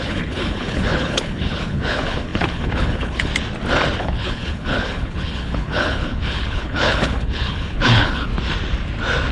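A cyclist breathing hard and rhythmically under exertion, about one breath a second, over a low wind rumble on the microphone.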